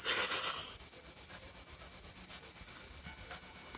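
Insect trilling in the background: a steady high-pitched pulsing at about nine pulses a second.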